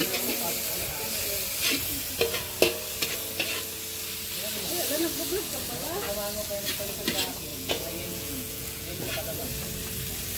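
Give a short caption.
Food sizzling as it fries in a hot pan while being stirred.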